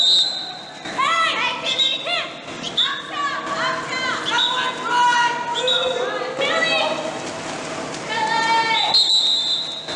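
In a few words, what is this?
shouting, whistle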